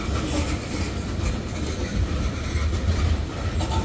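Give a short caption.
Freight train tank cars rolling past, a steady low rumble with occasional clicks and clanks from the wheels.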